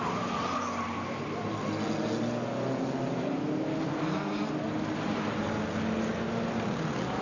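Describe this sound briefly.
Several 3-litre banger racing cars revving hard at once, their engine notes rising and falling over each other as they spin their wheels, with tyres skidding on the track.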